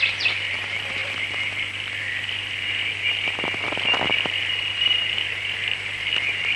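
Bush ambience: a steady high-pitched insect drone, with two quick whistled bird calls at the very start and a few faint rustles about four seconds in.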